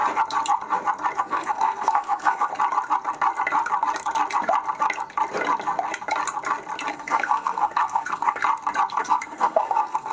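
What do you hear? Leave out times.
Raw eggs being beaten fast with a wooden spatula in a clay pot: a steady, rapid rhythm of wet sloshing strokes, with the wood knocking against the clay.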